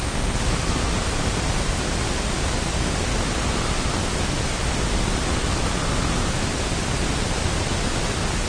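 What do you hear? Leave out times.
Steady hiss and low rumble of an open voice-over microphone, with no distinct events.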